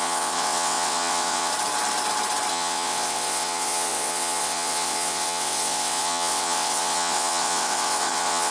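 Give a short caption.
Home-movie film projector running steadily, a continuous mechanical whirr with a steady whine.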